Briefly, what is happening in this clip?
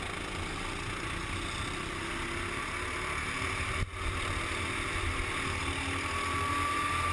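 Go-kart engine running hard in a race, heard from the driver's helmet.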